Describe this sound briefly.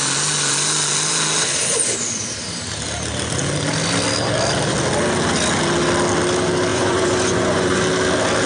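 Turbocharged diesel engine of a John Deere super stock pulling tractor run flat out under load as it drags a weight-transfer sled, with a high turbo whistle over the engine note.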